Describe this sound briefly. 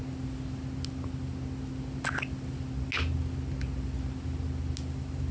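Scattered sharp plastic clicks and taps as a small plastic cosmetic pot is handled, two of them loud.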